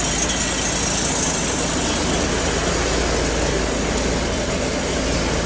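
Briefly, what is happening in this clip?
Ward LaFrance fire engine's turbocharged Detroit Diesel 8V92, a two-stroke V8, idling steadily just after a cold start.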